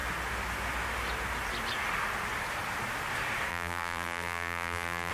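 Steady outdoor background noise with a few short, faint high chirps, and a single sharp click near the end.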